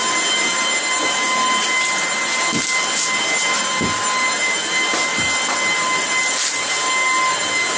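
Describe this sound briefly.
Tineco A10 Hero cordless stick vacuum running on max while pushed back and forth over a rug: a steady motor whine over a rush of suction, with a few short clicks along the way.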